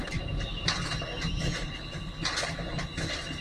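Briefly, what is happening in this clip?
Plastic clicks, knocks and rattles as an HP DesignJet T830 plotter's ink cartridge holder is handled, its wire connector plugged in and the unit set into the machine, over a steady high-pitched whine.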